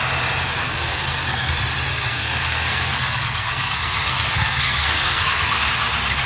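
The 7.3-litre T444E turbo diesel V8 of a 1997 International 3800 school bus running steadily as the bus drives slowly past, pulling a cabin cruiser on its trailer.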